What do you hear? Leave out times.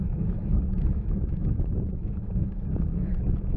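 Steady low rumble of wind and road vibration on a handlebar-mounted bike camera's microphone as a bicycle climbs a steep hill slowly.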